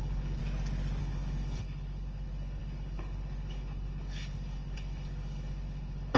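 Gasoline poured from a metal gas can into a garden tractor's fuel tank, then the metal can set down on the concrete floor with a loud clank near the end. A steady low hum runs underneath.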